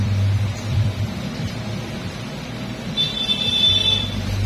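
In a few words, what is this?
mechanical hum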